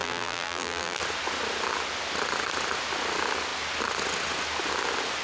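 Domestic tabby cat purring steadily and faintly while being scratched under the chin, the purr swelling and fading with each breath about once a second.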